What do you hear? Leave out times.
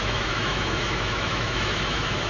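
A steady mechanical hum with hiss, heard as several short clips that each cut off abruptly into silence.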